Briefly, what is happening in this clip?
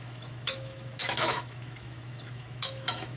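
A spoon scraping and knocking against the side of a metal cooking pot, stirring chunks of chicken and potato in adobo sauce.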